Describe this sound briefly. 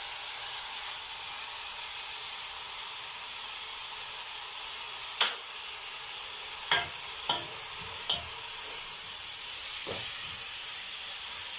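Diced bell peppers, peas and spring onions sizzling steadily as they fry in a pan. A wooden spatula knocks against the pan now and then as they are stirred.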